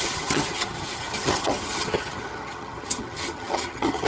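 A cardboard shipping box being opened by hand: flaps pulled apart and cardboard rubbing and rustling, with several sharp taps and crinkles.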